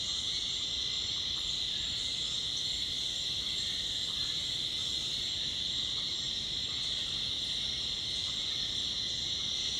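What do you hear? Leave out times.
Dusk insect chorus in an East African montane rainforest: a steady, unbroken high-pitched trill of crickets and cicadas.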